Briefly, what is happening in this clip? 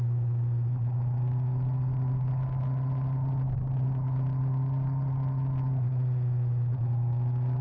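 Suzuki GSX-R1000 inline-four engine running at fairly steady revs while riding through corners.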